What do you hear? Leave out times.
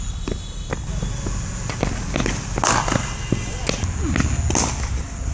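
A cricket bat striking a leather cricket ball in practice nets: a series of sharp knocks.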